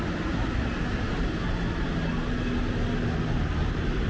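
Steady low rumble of city street traffic, with a vehicle engine's hum rising out of it in the middle for about two seconds.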